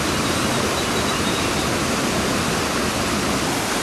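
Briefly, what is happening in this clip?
Waterfall pouring into a rock pool.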